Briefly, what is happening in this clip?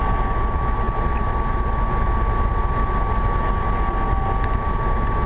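Helicopter cabin noise in cruise: the engine and rotor running steadily, a constant low rumble with a steady high whine over it.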